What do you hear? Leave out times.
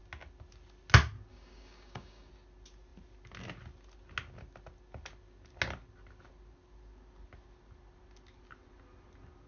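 Plastic calculator pressed under metal-spiked track shoes: scattered, irregular sharp clicks and cracks from its keys and case.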